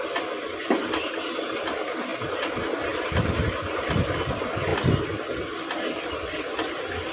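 Steady engine-like running noise, with faint ticks about once a second and a few low thuds around the middle.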